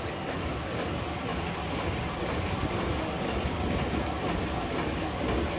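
Shiki PC-4530MWLP flatbed label printing press running, a steady, dense mechanical noise with no pauses.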